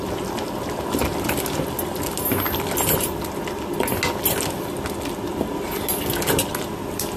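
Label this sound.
stirring spoon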